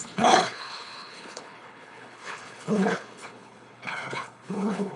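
German Shorthaired Pointer vocalizing three times in low-pitched protest at being made to get off the bed.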